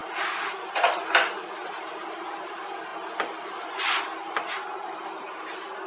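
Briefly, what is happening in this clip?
Scattered light clicks and knocks of a portable shortwave radio being handled on a wooden cutting board.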